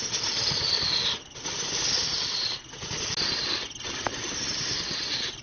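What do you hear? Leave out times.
A tool cutting wood squeals high, sliding down in pitch on each stroke.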